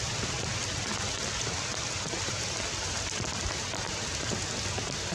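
Rain falling on forest leaves: a steady hiss with scattered sharper drops tapping here and there.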